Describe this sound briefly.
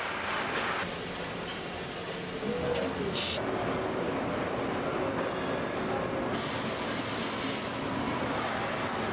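Truck-frame robotic welding line running: dense, rasping machinery and welding noise with brief short whines now and then, changing abruptly several times.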